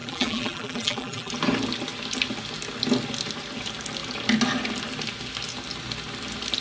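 Kachoris deep-frying in hot oil on low heat: a steady sizzle and crackle, with a slotted metal spoon stirring through the oil in the steel pan and a few slightly louder moments.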